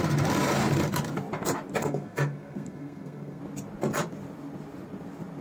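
Straight-stitch sewing machine running for about a second, then stopping. It is followed by a few light clicks and knocks of handling, and two quick scissor snips about three and a half seconds in.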